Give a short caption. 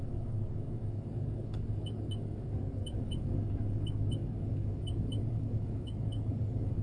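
Corn combine running steadily, heard from inside the cab: a low engine and machine hum.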